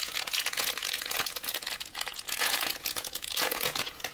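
Donruss Optic trading card pack wrapper being torn open and crinkled by hand: a dense crackle with two louder bursts in the second half, then it stops.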